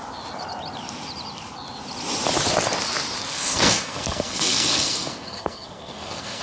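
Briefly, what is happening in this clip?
Irregular rustling and scuffing from a person moving on a grassy bank, with a few sharp clicks, over a steady outdoor background.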